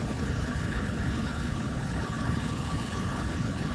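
Electric heat gun running steadily with a faint, steady motor whine, blowing hot air onto a dented plastic car bumper to soften it before the dent is pushed out.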